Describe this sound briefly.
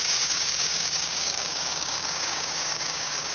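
Cabin noise inside a Noorduyn Norseman on approach: the radial engine drones steadily under loud rushing airflow.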